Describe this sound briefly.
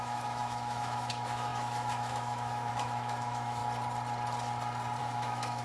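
A 1 hp Carnivore electric meat grinder running steadily under load, grinding raw meat and bone with a constant motor hum and whine. A few faint clicks come through over the hum.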